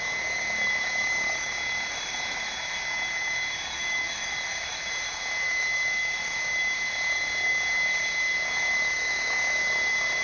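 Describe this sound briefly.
Electric 700-size RC helicopter (Assault 700) in sustained flight at low head speed: steady rotor noise with a constant high-pitched whine, swelling and fading a little as it moves about.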